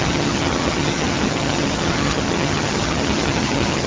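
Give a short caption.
Tall waterfall plunging into a rocky pool, its falling water rushing in a steady, unchanging wash of noise.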